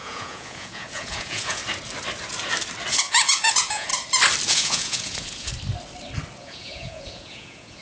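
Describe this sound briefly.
Corgi puppies playing with a plush toy.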